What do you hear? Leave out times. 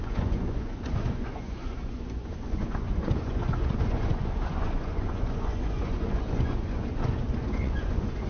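Car driving slowly along a rough unpaved lane: a steady low rumble of engine and road noise, with wind buffeting the microphone.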